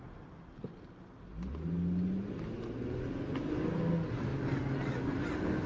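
A motor vehicle engine running, getting louder and revving about one and a half seconds in, over a steady noisy hiss.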